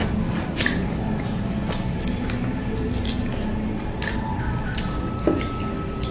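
Eating by hand: wet mouth smacks and chewing clicks, with fingers squishing and mixing biryani rice on a steel plate. One sharp smack about half a second in is the loudest.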